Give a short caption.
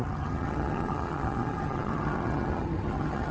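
Motorcycle engine under way with wind rumbling on the microphone.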